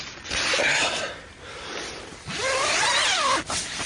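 A tent door zip pulled in two long strokes, the second with a rising-then-falling whirr, with nylon tent fabric rustling.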